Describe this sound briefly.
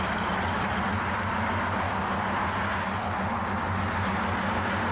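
Engine of a 1966 Chevy II Nova pro street car running loudly at a low, steady idle as the car creeps along.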